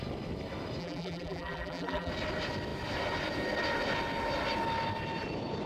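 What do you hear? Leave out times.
Twin-engine jet airliner passing low overhead.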